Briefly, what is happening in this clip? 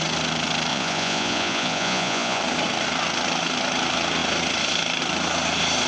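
Light helicopter running on the ground.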